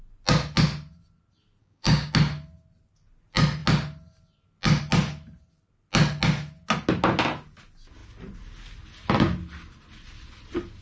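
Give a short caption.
An old car shock absorber's steel tube and rod knocked up and down against a bench vise.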